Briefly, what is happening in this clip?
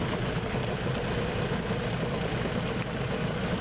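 Small engine running steadily, driving the water pump that drains the fish pond.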